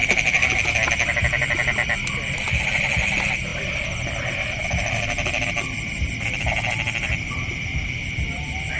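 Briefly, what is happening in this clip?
Frogs calling.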